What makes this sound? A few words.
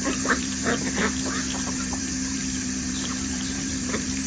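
duck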